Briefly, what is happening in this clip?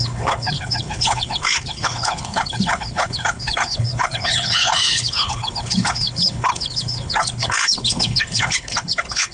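Serama bantam hen clucking while her two chicks peep over and over in short, high chirps, with light clicks of pecking at a feed dish. The hen is a mother guarding her chicks and is described as a bit aggressive.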